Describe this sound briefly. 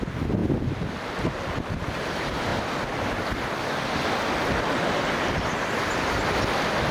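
Wind buffeting the camera microphone over small waves washing on a sandy lake shore.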